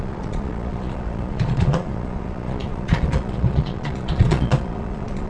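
Computer keyboard keys tapped in short scattered clusters while Rhino commands are typed, over a steady low electrical hum.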